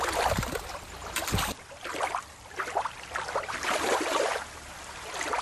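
Shallow water lapping and trickling over rocks at the shoreline, with a low rumble underneath. About one and a half seconds in, it cuts sharply to a thinner-sounding recording of irregular underwater water swishes and sloshes.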